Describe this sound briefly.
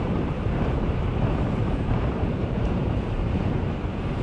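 Wind buffeting the microphone of a GoPro action camera on a moving bicycle: a steady deep rushing noise throughout.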